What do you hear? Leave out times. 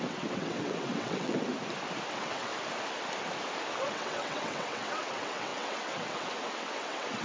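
Fast-flowing, shallow, rocky river rushing steadily around the waders' legs, with wind gusting on the microphone.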